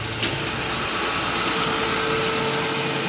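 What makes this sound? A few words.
machinery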